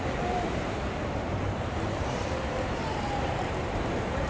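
Airport terminal ambience: a steady low rumble of the hall, with faint distant voices now and then.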